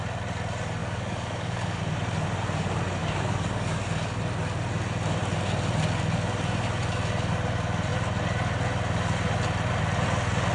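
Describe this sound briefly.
Kummucit KM840/14 ride-on meadow mower running steadily while its front cutter cuts through tall grass.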